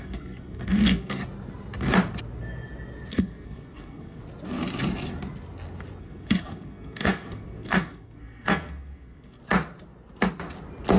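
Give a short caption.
Kitchen knife chopping vegetables (onion, potato, mushroom, chili peppers) on a cutting board.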